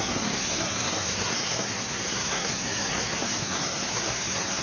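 Heavy rain pouring onto a flooded road, a steady, even hiss.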